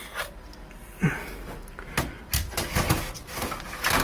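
Scattered clicks and light knocks of a Dell hot-plug 3.5-inch hard-drive caddy, with a drive in it, being handled; the loudest knock comes near the end.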